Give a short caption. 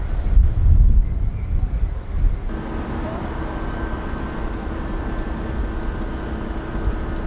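Outdoor ambience with wind buffeting the microphone in gusts and a general traffic rumble.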